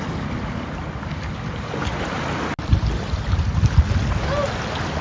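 Wind blowing across the microphone over waves washing against a rocky shore. Just under three seconds in the sound cuts out for a moment, and after that the wind buffets the microphone harder in low, uneven gusts.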